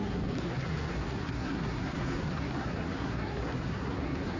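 Steady rushing of a fast-flowing woodland creek, with gusty wind rumbling over the microphone.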